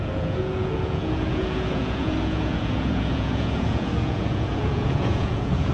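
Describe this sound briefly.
Lorry engine and tyre noise heard inside the cab while driving: a steady low drone with road rumble.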